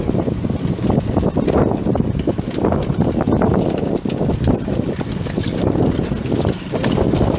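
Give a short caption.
Diesel refuse truck running, with steady low noise and irregular clattering knocks throughout.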